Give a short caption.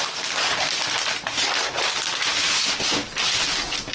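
A large folded paper sewing pattern sheet being unfolded and pressed flat by hand: continuous crinkling and rustling of paper, full of small crackles.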